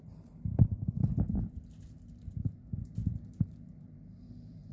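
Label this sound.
phone handling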